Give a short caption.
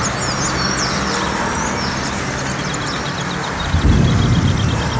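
Birds calling and chirping over steady outdoor background noise.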